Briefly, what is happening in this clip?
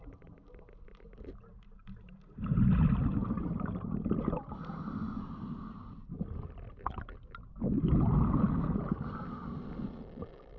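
Diver breathing underwater through a regulator.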